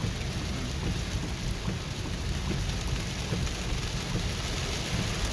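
Heavy rain pounding on a car, heard from inside, with a steady low rumble underneath.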